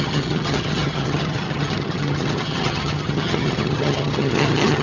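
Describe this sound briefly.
Steady low rattling rumble of movement across a hard store floor, with scattered sharp clicks and knocks from handling a phone while walking.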